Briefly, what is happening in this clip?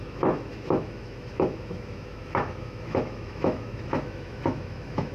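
Kitchen knife slicing ripe mango on a cutting board.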